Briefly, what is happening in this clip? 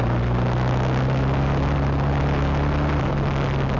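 Racing kart's engine running at speed, heard onboard, its note holding fairly steady with small shifts in pitch, over a constant rush of wind and road noise.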